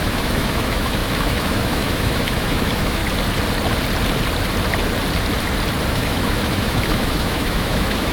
種瓜坑溪, 成功里, Puli Township - Flow
Stream sound, Flow
Nantou County, Taiwan, 19 April 2016